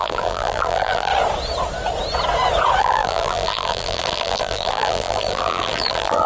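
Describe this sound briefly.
A large flock of common cranes calling, many overlapping calls at once.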